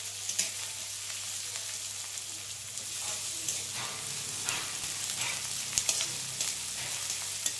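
Chopped red onion and panch phoron sizzling in hot oil in an aluminium kadai, with a metal spatula scraping and stirring against the pan every second or so. A steady low hum sits underneath.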